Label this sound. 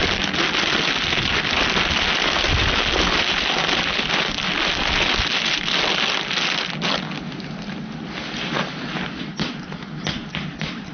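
plastic bag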